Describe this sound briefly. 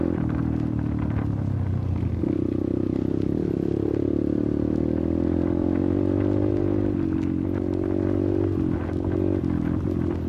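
Yamaha XTZ125's single-cylinder four-stroke engine running under way on a rough dirt trail.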